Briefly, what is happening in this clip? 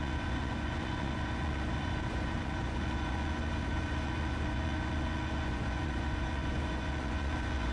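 Honda ST1300 Pan European's V4 engine at motorway speed, with wind rumble.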